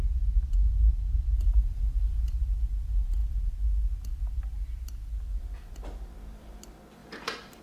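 A deep low rumble that comes in suddenly and slowly fades away, a horror-film drone effect, over a clock ticking about once a second.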